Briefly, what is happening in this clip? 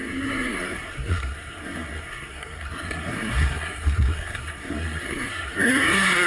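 KTM EXC 125 two-stroke single-cylinder dirt bike engine revving up and down as it is ridden.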